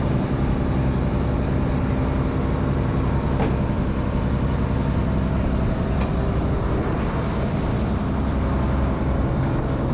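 A fishing trawler's inboard diesel engine running steadily under way, a constant low drone with the wash of water under it.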